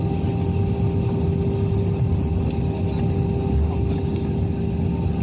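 Airbus A319 jet engines and airframe heard from inside the cabin over the wing as the airliner rolls along the runway after landing, spoilers raised: a loud, steady low rumble with a constant hum.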